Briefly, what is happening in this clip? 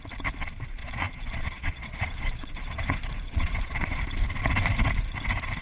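Mountain bike riding fast down a gravel forest trail: tyres rolling and crunching on the loose surface, with frequent knocks and rattles from the bike over bumps and wind rushing over the microphone.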